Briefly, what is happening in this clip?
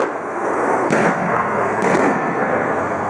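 Fireworks display: aerial shells bursting in rapid, overlapping succession, many sharp bangs with no quiet gap between them.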